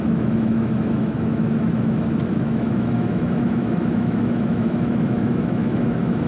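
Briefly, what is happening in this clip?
Volvo EC210B excavator's diesel engine running, heard from inside the operator's cab. Its speed is raised in steps from about 900 rpm to about 1,800 rpm.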